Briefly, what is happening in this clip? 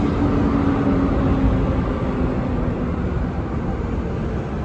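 City street traffic noise, with a motor vehicle passing close by.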